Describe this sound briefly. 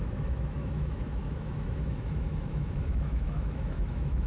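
Steady low rumble of a moving car heard from inside the cabin: road and engine noise.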